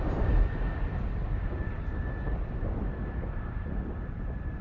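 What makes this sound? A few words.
rumble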